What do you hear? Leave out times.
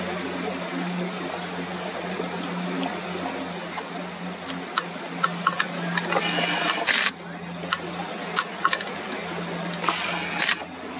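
Camera shutters clicking.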